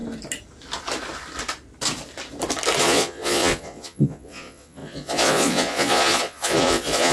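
Plastic snack wrappers crinkling and rustling as they are handled. The sound comes in irregular bursts, quiet at first, with a short lull about halfway and more steady crinkling in the second half.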